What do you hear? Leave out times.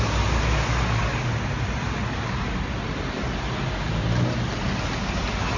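Road traffic on a busy city street.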